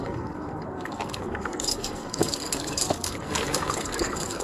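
Water trickling and lapping among shore rocks, with the links of a metal chain fish stringer clinking repeatedly from about a second in as it is handled over the water.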